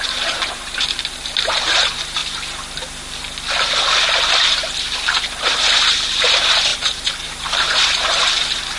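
Water sloshing and splashing in irregular bursts as African elephants drink and step in the shallows at the edge of a waterhole.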